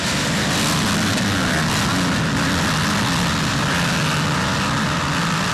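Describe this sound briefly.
Several motocross bikes racing: engines revving hard and shifting, the pitch rising and falling again and again as riders pass.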